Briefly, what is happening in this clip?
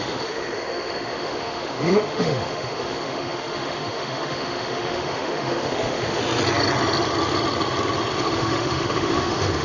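Roller grain mill crushing malted barley, running steadily as the grain feeds down from the hopper through the rollers.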